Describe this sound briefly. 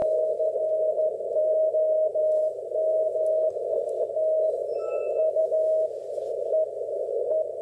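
Weak Morse (CW) beacon from HP1AVS heard through an ICOM IC-7300 with a 450 Hz filter: a keyed tone of about 600 Hz sends dots and dashes just above a steady band of receiver hiss.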